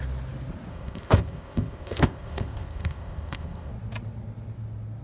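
Car door hardware clicking: a sharp latch click about a second in, the loudest sound, and a second click about a second later, followed by a steady low hum.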